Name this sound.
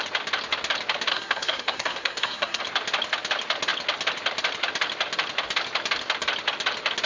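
engine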